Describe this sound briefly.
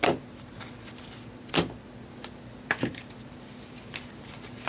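Stack of Panini Donruss basketball trading cards being handled and flipped through one by one: soft sliding with a few sharp card snaps.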